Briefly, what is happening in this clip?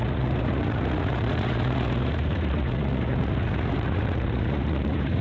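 Motorcycle engine running while riding at a steady speed, with loud wind rushing over the microphone.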